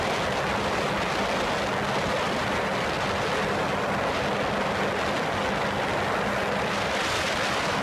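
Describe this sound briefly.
Sea-Doo RXT-X 260 RS jet ski's supercharged Rotax three-cylinder engine idling low and steady.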